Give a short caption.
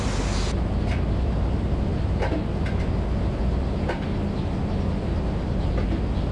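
Steady low machinery hum of a milking parlor, with scattered short clicks and knocks of milker units being fitted onto the wash cups.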